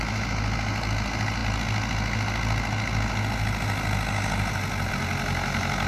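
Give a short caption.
Doe 130 double tractor's twin Ford 5000 diesel engines running steadily.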